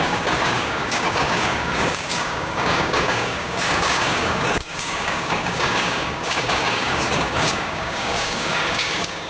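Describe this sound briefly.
Sheet-metal guillotine shearing machine running and cutting aluminium sheet: a continuous mechanical clatter broken by many sharp metallic clanks.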